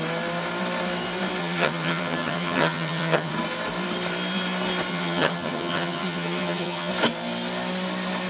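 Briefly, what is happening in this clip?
NutriBullet Smart Touch blender's motor on its low setting blending an Oreo milkshake.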